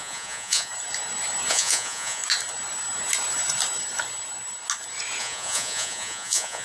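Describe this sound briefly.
About a dozen small, sharp clicks and taps, scattered irregularly, as fingers and fingernails work a touchscreen flex cable into its flip-tab connector on a tablet's circuit board. The clicks sit over a faint steady hiss.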